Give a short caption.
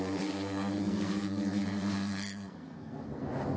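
A dirt bike's engine running at a steady, slightly wavering pitch as it rides past on the sand.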